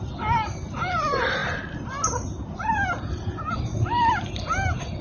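An 11-day-old American Pit Bull Terrier puppy whimpering: a string of short, high, squeaky cries, about two a second, each rising then falling in pitch.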